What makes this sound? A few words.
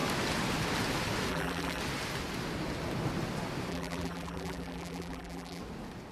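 rain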